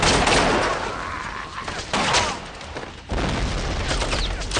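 Film battle soundtrack: dense rifle fire and gunshots with men yelling during close-quarters fighting.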